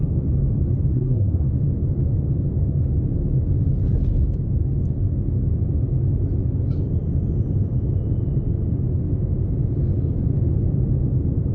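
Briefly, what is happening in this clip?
Steady low rumble of a car driving at road speed, heard from inside the cabin: engine and tyre noise with no pauses.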